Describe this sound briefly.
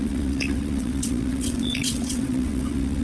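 Small scattered crackles and clicks of a boiled shrimp's shell being peeled by hand, over a steady low hum.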